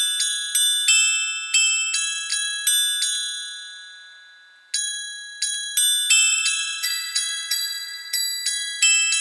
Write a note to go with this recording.
Brebières (Pas-de-Calais), Carillon de l'hôtel de ville (en extérieur sur la façade), Suite de ritournelles automatisées.